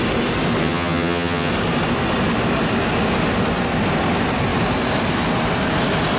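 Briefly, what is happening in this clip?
Steady jet engine noise from an Airbus A350-900 heard inside the cockpit: a continuous rush with a low hum and thin, high-pitched whining tones.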